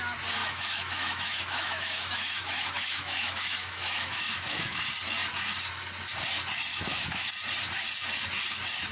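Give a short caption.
Hand saw cutting through a thin wooden strip in quick, steady back-and-forth strokes.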